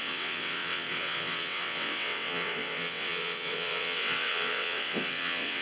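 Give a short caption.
Kitchen sink sprayer running a steady stream of water onto soaked navy beans in a plastic colander as hands stir them through the spray, with a few light clicks.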